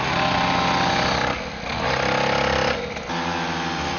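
Small engines of a kids' quad bike and a mini dirt bike running. The engine note holds steady, then shifts up or down to a new pitch, with brief dips about one and a half seconds in and again about three seconds in.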